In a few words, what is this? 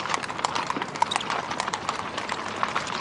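horse hooves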